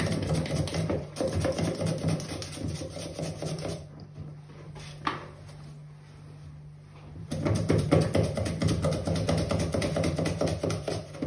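Raw potato being rubbed rapidly back and forth across the blade of a plastic mandoline slicer, a quick rasping stroke after stroke as it is cut into thin slices. The slicing comes in two spells with a short quieter pause between them.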